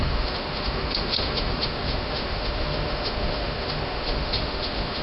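European hedgehog crunching dry kitten biscuits from a bowl: quick, irregular crisp crunches, several a second, over the steady hiss of the trail camera's microphone.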